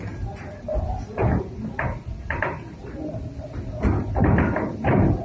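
Irregular thuds of two boxers sparring in a ring, gloved punches landing, with a louder, quicker flurry of thuds near the end.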